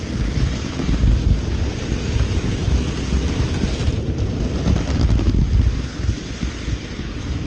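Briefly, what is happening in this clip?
Continuous rumble and rattle of an OO-scale model train's wheels running on the track, picked up by a camera riding on a wagon at the back of the train.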